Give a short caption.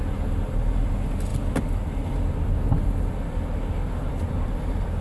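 Steady low rumble of a moving road vehicle.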